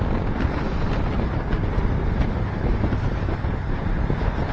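Wind buffeting the microphone of a motorcycle cruising at highway speed, with the Suzuki SV650's V-twin engine and road noise running steadily underneath.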